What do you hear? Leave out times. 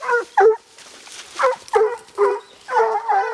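Pack of bear hounds giving mouth close by in thick brush.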